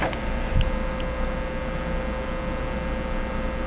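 Steady low electrical hum and hiss of a desktop recording setup, with a soft low thump about a second in and a couple of faint ticks.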